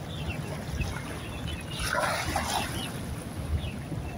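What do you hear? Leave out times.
Gentle seawater lapping against shoreline rocks, faint and steady.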